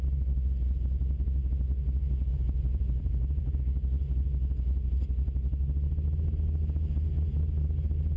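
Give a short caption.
Small-block Chevy V8 in a 1971 El Camino Super Sport running under way.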